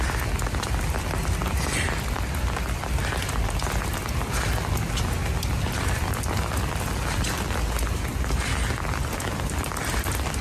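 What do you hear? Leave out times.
Steady rain falling, with many individual drops ticking close by over a low rumble.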